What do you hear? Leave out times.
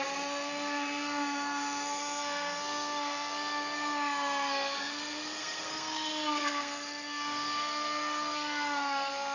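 Electric woodworking power tool running with a high motor whine. Its pitch sags and wavers again and again as it is loaded cutting wood.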